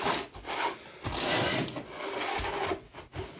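Card stock sliding and scraping against a paper trimmer's bed and clear plastic paper clamp, a series of short rough rubs with the longest and loudest about one and a half seconds in.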